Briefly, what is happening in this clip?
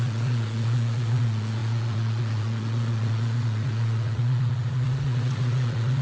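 Speedboat engine running steadily at high speed, a deep unbroken drone, under the rush of wind on the phone's microphone and water rushing past the hull.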